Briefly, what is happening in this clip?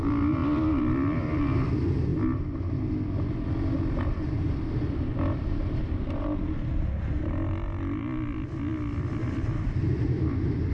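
450cc four-stroke motocross bike's single-cylinder engine running under load around the track, its revs rising and falling repeatedly with the throttle, over a heavy rush of wind on the microphone.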